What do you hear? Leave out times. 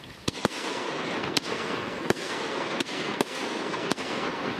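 Fireworks display firing without a break.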